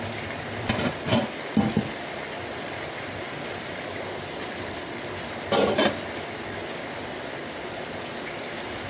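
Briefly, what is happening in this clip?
Kitchen handling sounds over a steady hiss.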